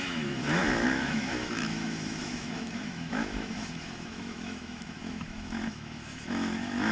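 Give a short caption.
Motocross bike engine ridden hard on a dirt track, revving up and falling back over and over as the rider accelerates and backs off.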